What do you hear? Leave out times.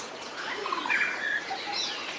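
A mixed flock of New Zealand birds calling, with many short chirps, whistles and sliding notes overlapping one another.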